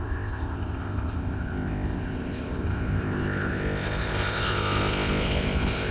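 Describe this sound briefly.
Caterpillar compact track loader's diesel engine idling steadily.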